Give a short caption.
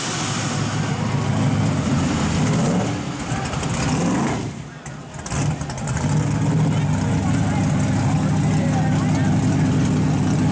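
Loud engines of modified cars running and revving.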